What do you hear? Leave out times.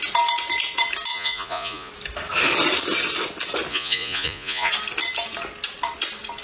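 Eating utensils clinking, tapping and scraping against dishware over and over, in an irregular run of small clinks, some briefly ringing, as braised fish is picked at and eaten.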